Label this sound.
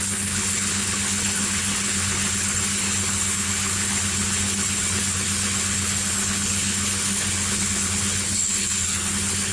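rotary tool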